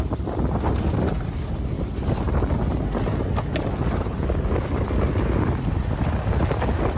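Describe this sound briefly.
Wind buffeting the microphone through the open roof of a moving safari vehicle, over the steady rumble of the vehicle driving on a gravel dirt road.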